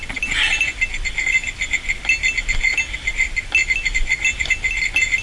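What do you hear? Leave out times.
Light metallic jingling, like a small bell, ringing on and off irregularly.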